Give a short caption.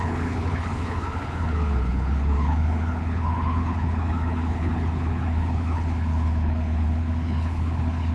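Heavy diesel earthmoving machinery running under load: a loud, deep engine drone whose revs dip and rise several times.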